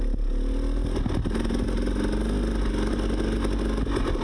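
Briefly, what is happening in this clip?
Dirt bike engine running at low trail speed, its revs rising and falling as the throttle is worked.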